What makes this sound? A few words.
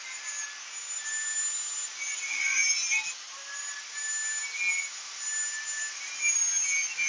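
angle grinder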